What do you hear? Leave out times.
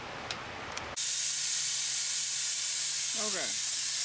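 Pop-off safety valve on a fire-tube steam boiler lifting at 100 psi.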